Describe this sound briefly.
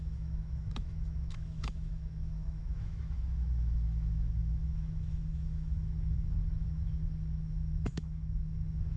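A steady low rumble on the microphone, with a faint high whine and a few short sharp clicks.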